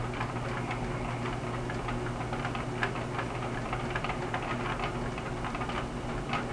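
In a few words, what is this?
ticking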